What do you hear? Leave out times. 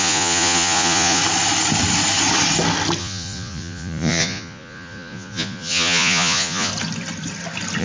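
Brown lentils being washed in a steel pot.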